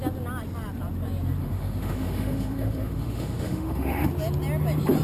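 A motor tender's engine running with a steady low hum that shifts slightly higher in the second half. Faint voices call out over it, and there is a single knock near the end.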